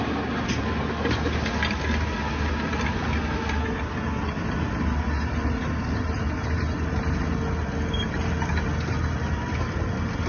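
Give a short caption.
Diesel engine of heavy earthmoving machinery running steadily under work load, its note rising and falling, with a few sharp metallic clanks.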